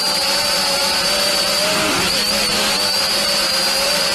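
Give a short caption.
Multirotor drone's motors and propellers whining, heard from its onboard camera: a steady high whine over a lower hum.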